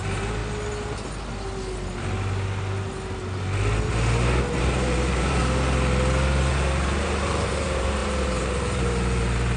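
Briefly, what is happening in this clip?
Massey Ferguson 260 tractor's three-cylinder diesel engine running hard under heavy load, hauling a brick-laden trolley through mud with its front wheels lifting. The engine note holds steady, drifting slightly in pitch.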